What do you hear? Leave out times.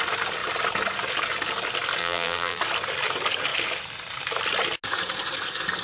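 Water gushing and splashing in a metal basin as lettuce leaves are washed by hand.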